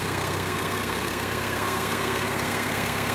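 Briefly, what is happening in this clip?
1955 Farmall Cub's four-cylinder flathead engine idling steadily on its first run after being swapped into the tractor.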